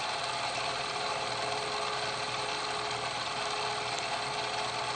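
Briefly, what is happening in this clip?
Fly cutter in a PM25MV milling machine's spindle, turning at about 1200 RPM and taking a steady cut across a metal workpiece. A continuous, even cutting and scraping noise over the hum of the running spindle.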